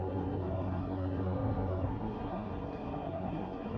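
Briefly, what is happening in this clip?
Cabover semi truck's diesel engine pulling steadily at highway speed, with road and wind noise.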